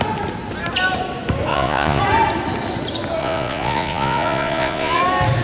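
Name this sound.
basketball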